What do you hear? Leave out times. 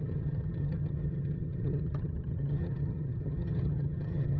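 Jet boat under way, its inboard engine running steadily with a constant low rumble and rushing water and wind noise.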